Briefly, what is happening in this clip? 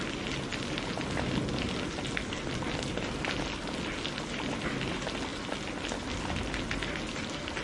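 Steady rain falling, a dense hiss of drops pattering on surfaces.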